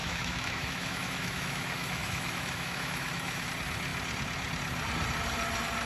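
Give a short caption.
Allis-Chalmers 175 tractor's engine running steadily as the tractor drives up, growing louder as it comes closer.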